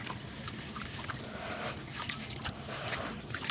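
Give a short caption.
Wet sand-cement block crushed and crumbled by hand in a tub of muddy water: gritty crunching and squelching with water sloshing.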